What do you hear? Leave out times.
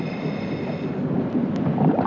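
Underwater ambience.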